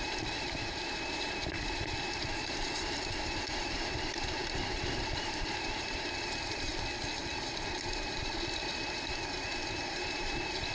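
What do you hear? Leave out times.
Mountain bike rolling downhill on a gravel forest track, heard from a bike-mounted camera: a steady noise of tyres on gravel and the bike rattling, with a few sharp knocks as it goes over bumps.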